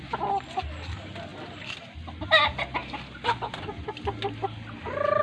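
Native chickens clucking, with short calls scattered throughout and a louder one about halfway. Near the end a chicken lets out a long rising squawk.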